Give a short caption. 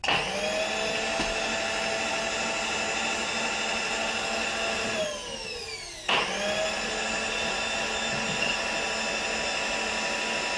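Bridgeport X-axis power feed motor driving the mill table.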